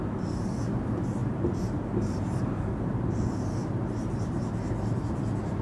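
Marker pen rubbing across a whiteboard in a run of short drawing strokes, with a quicker, choppier run of strokes a little past the middle as a zigzag spring is drawn.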